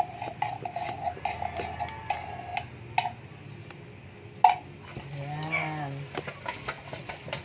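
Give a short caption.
Metal utensils clinking and scraping against a stainless steel mixing bowl and an opened can of condensed milk, as the milk is added to egg yolks and stirred in with a wire whisk.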